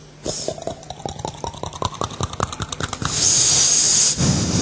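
A man's mouth imitation of a drink being opened and poured into a glass. A single pop, then a fast run of glugging clicks that rises steadily in pitch like a glass filling up, then a loud fizzing hiss that settles into a lower rushing fizz.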